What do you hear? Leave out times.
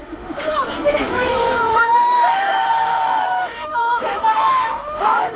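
A crowd of fans shouting and cheering, many voices overlapping.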